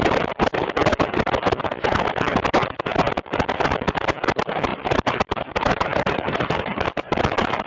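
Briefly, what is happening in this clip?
Riding a motorcycle at road speed: heavy wind rushing over the microphone mixed with the engine's drone, loud and choppy, with frequent brief dropouts.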